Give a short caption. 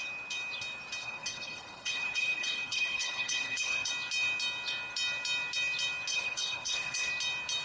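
Railway level-crossing warning bell ringing, with rapid, evenly spaced strikes that warn of an approaching train.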